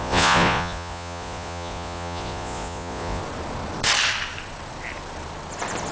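Two loud, sharp shots about three and a half seconds apart from a Tech Force 97 underlever spring-piston air rifle, each a single pop with a short ringing tail. The rifle is dieseling: motor oil dropped into the pellet skirt ignites under piston compression.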